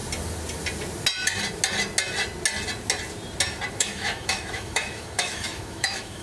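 Metal spatula scraping and clacking against a large flat tawa griddle while stirring and spreading rice pulao, with sharp clinks about three a second from about a second in, over a low steady hum and light sizzling.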